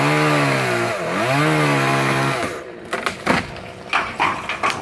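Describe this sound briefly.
Chainsaw running at high revs and cutting into a tree limb, its pitch sagging and recovering again and again as the chain bites into the wood.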